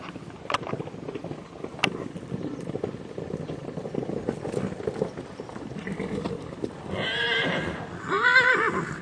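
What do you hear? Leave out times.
Hoofbeats of horses galloping over soft grass.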